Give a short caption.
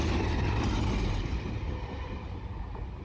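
A freight train of hopper wagons hauled by a diesel locomotive passing close by: a steady rumble and clatter of wheels on the rails.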